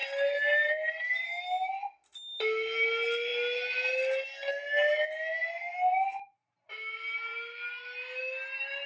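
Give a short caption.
Fire alarm voice-evacuation system sounding a slow whoop alert tone, set to the Siemens message.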